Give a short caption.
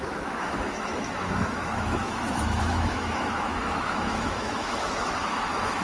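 Hokuso Railway 7300 series electric commuter train pulling out of a station.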